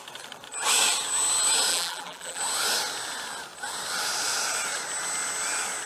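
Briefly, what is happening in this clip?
Electric ducted fan of a Freewing F-4 Phantom RC jet, run on 8 cells, spooling up and down in a string of throttle bursts with a high whine as it taxis.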